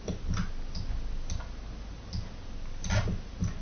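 Computer mouse clicking: a handful of separate, irregular clicks, the loudest a little after three seconds in.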